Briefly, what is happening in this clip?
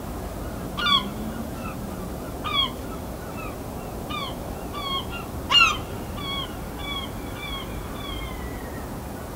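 Gulls calling over and over.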